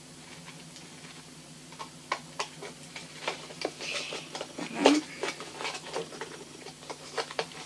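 Irregular small clicks and crinkles of packaging being handled and turned over, with a louder crackle a little past the middle.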